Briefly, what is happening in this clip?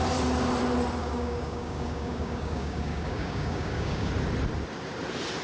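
Twin EMD WDG-4 diesel locomotives.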